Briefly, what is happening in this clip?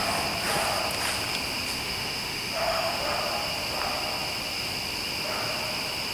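Night chorus of crickets and other insects: a continuous high trilling at two steady pitches, with a few faint lower sounds coming and going.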